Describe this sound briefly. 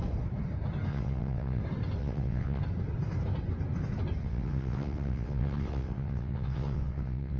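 Double-stack intermodal well cars rolling past at close range: a loud, steady noise of steel wheels on rail, with repeated clicks as the wheels cross the rail joints.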